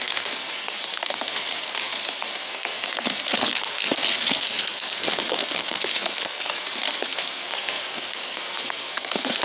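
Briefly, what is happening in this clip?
Heavy rain pouring down, a dense hiss full of close individual drop hits.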